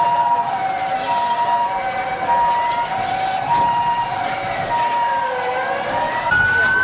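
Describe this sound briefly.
Emergency vehicle sirens: a two-tone hi-lo siren alternating steadily.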